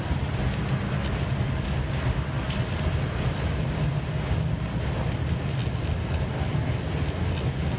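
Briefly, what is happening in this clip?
Tram running along its track, heard from inside the car: a steady low rumble of wheels and running gear, with short clicks here and there as the wheels pass over rail joints.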